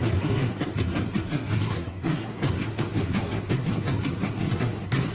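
Marching drumlines playing fast, dense rolls and strokes on field drums together, with two short breaks in the playing, about halfway and near the end.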